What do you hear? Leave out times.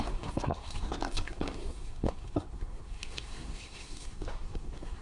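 Frozen ice being bitten and chewed, with many sharp, irregular crunches and cracks.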